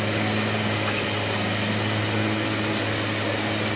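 Turbocharged diesel pickup truck engine running steadily at full load while pulling a weight-transfer sled, a steady low drone with a thin high whistle above it.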